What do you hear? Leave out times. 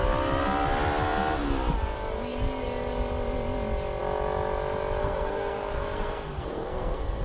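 Vehicle engine accelerating through the gears.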